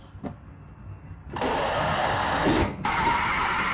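Air rushing out of the neck of an inflated rubber balloon as it is let down, in two long bursts of about a second and a half each, the first starting about one and a half seconds in, the second carrying a steady whistling tone.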